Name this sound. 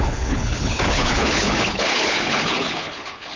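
toy train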